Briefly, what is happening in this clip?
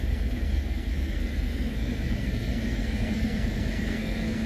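Class 56 diesel locomotive, with a Ruston-Paxman 16-cylinder engine, approaching with a freight train of box wagons.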